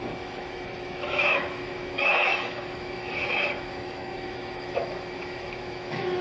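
Powered-up Haas SL-40T CNC lathe giving a steady hum with a couple of steady tones. Over it come three short rasping scrapes about a second apart, and a single click about five seconds in.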